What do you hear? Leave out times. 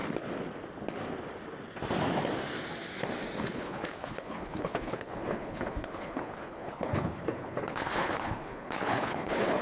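Rubro Heavy Legend 25-shot consumer firework cake firing.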